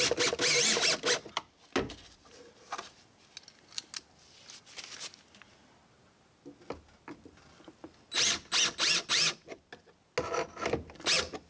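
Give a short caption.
DeWalt 20V cordless drill/driver driving self-tapping screws into the plastic battery tray, running in three short bursts.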